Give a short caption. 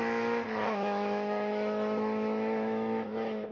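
Honda Civic EG6 Group A touring car's 1.6-litre VTEC four-cylinder engine at high revs as the car drives away.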